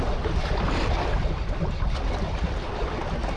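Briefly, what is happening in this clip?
Wind noise on the microphone over the steady wash of small sea waves against a rocky shore.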